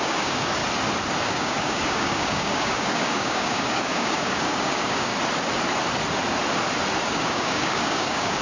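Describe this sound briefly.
Steady rush of Ōko Falls, a tall, wide waterfall of great volume pouring in several strands down a bare rock face.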